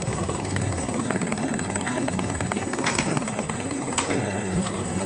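Mountain coaster cart rolling slowly along its rail track: a steady mechanical hum with fine rapid clicking, and a few sharper clacks in the second half.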